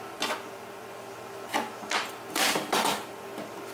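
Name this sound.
miter saw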